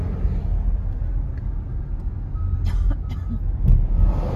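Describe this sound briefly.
Steady low rumble of a car driving, heard from inside the car.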